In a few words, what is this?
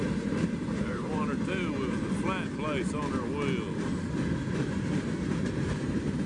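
freight train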